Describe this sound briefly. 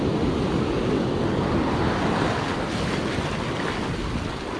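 Ocean surf breaking and washing up the sand in a steady rush of foam, swelling and easing.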